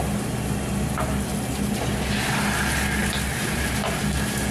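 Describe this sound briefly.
Beaten egg sizzling in a rectangular tamagoyaki pan over a gas burner.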